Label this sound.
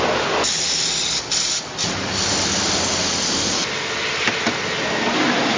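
spray gun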